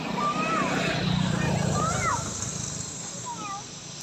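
About four short whistled calls, each arching up and down in pitch, over a low rumble that swells in the middle and fades near the end.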